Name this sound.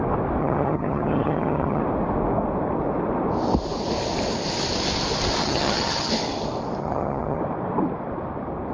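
river rapid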